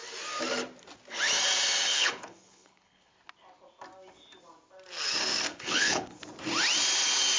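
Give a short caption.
Clattering and knocking as the wooden dibber drum with its metal spikes is rolled and shifted on a concrete floor.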